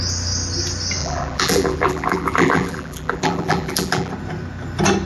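Metal parts of a 6T41 automatic transmission clinking and clicking as a steel clutch assembly is worked down over the shaft and splines inside the aluminium case. Irregular clicks and knocks start about one and a half seconds in, over a steady low hum.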